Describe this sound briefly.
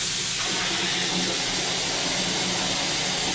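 High-pressure water jetter spraying down the concrete benching inside a sewer manhole: a steady hiss of water blasting, with a steady low hum underneath.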